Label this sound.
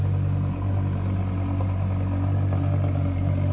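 car engine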